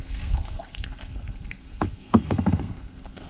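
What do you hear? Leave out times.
Plastic kayak being paddled: paddle splashes and knocks against the hull.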